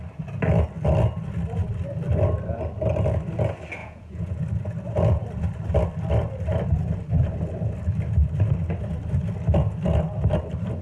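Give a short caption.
Hand whisk stirring dry ingredients in a plastic mixing bowl: irregular clicks and scrapes over a continuous low rumble.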